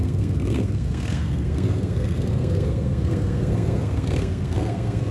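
ATV engine running steadily under throttle as the quad pushes through a shallow creek, with water splashing up from the tires in brief bursts.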